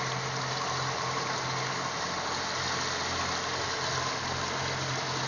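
Boat engine running steadily with a constant low hum, over a steady hiss of water and wind.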